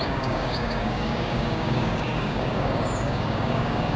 Poznan, balcony - lawnmowers race
maintenance workers racing their lawnmowers since six in the morning. drilling sound of the engines permeated the usually calm area for three straight hours.
7 June 2013, ~08:00